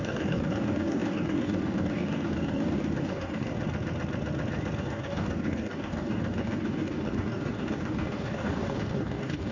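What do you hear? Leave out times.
Motorcycle engines running steadily at low revs as the bikes roll slowly in a group.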